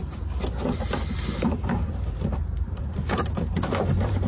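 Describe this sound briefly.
Irregular clicks and light knocks of plastic connectors and clips being squeezed and worked by hand on a fuel pump flange, over a low steady rumble.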